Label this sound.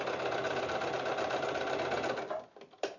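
sewing machine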